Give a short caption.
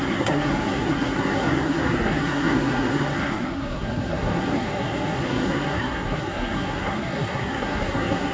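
Gas-powered leaf blower running just outside the closed bus door, heard from inside the bus, its air blown along the door seam to hunt for a leak.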